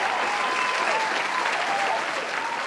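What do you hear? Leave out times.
Crowd applauding and cheering: steady dense clapping with voices whooping over it.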